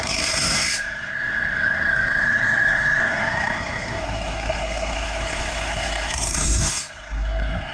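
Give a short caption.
12-volt Woodland Mills automatic sawmill blade sharpener running, grinding the teeth and gullets of a bandsaw sawmill blade one tooth at a time.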